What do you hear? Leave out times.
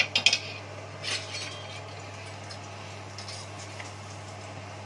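A spoon clinking and knocking against a kadai and a ghee container while ghee is scooped into the pan.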